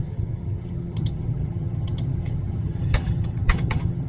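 Computer keyboard keys clicked in short irregular clusters, a pair about a second in and a quicker run near the end, over a steady low hum.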